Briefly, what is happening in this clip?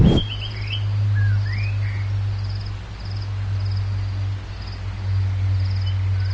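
Forest ambience.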